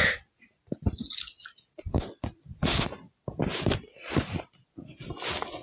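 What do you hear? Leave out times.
Close handling noise of plastic toy cars and a toy garage set being moved about.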